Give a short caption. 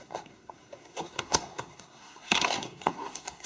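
Sharp clicks and taps of a phone battery and cardboard packaging being handled on a wooden tabletop.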